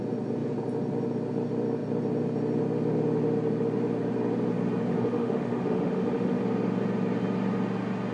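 Ninja Foodi 5-quart Mini multicooker running on Air Crisp, its lid fan giving a steady, even hum.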